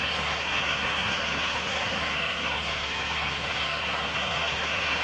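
Massey Ferguson 385 tractor's four-cylinder diesel engine running steadily under load as it pulls a heavily loaded trolley.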